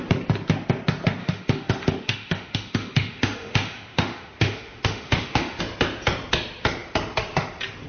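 Hands slapping and patting the skin of a whole raw pig, about four wet smacks a second, working the seasoning in.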